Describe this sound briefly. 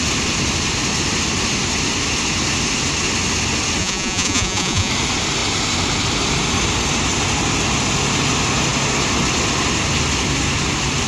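Loud, steady din of heavy machinery.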